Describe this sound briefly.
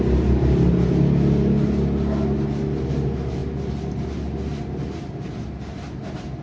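A motor vehicle engine outside.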